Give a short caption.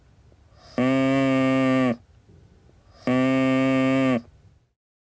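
Whistle-type artificial larynx blown by mouth on its own, without any vocal tract attached.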